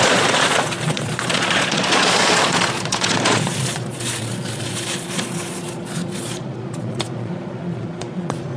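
A Doritos chip bag crinkling as crushed tortilla chips are poured out of it, loud for the first three seconds or so. The sound then drops to faint scattered clicks of chip crumbs being pressed and spread by hand in a foil pie pan.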